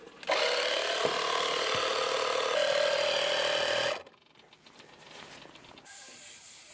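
Portable tire inflator's small electric air compressor running steadily for about four seconds, its pitch stepping up slightly partway through, then shutting off. A quieter hiss follows near the end.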